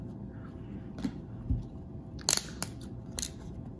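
Glossy 2006-07 Upper Deck hockey cards being slid off a stack one at a time. The cards stick together and peel apart with a handful of short, crisp clicks and snaps, the loudest about two and a half seconds in.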